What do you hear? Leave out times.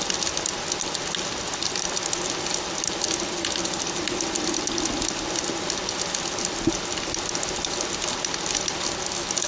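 Underwater coral-reef crackle: a steady scatter of sharp clicks typical of snapping shrimp, over a faint steady hum.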